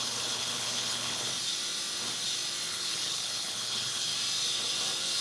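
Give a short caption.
Festool track saw running on its guide rail and cutting slowly through a thick live-edge hardwood slab. It gives a steady high whine over the hiss of the dust extractor, which is hooked to the saw.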